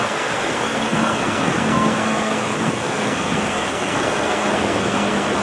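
Steady outdoor background noise, an even hiss with a faint low hum running under it.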